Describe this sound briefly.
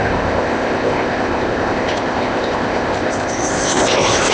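Steady rush of a flowing river.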